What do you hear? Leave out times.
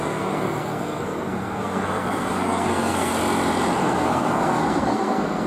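Airbus A320neo's CFM LEAP-1A turbofan engines on a takeoff roll: a steady jet rumble that swells and eases in loudness several times.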